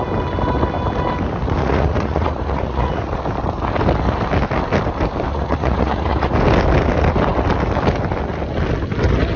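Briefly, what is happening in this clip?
Wind rushing over the microphone of a moving Suzuki two-wheeler, with steady road and traffic noise.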